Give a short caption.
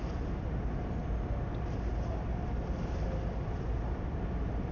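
Steady low rumble and wind hiss, with a faint steady hum running under it.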